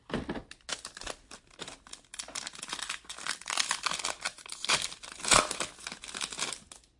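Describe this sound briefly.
Foil wrapper of a hockey trading-card pack crinkling and tearing as it is ripped open by hand.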